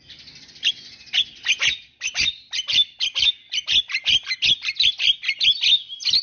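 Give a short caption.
Javan myna singing.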